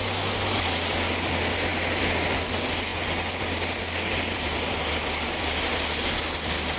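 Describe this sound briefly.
Steady, loud aircraft engine noise with a constant high-pitched whine, holding an even level throughout.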